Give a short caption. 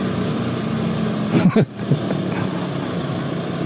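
Riding a motorcycle in traffic: a steady engine hum under a constant rush of road and traffic noise.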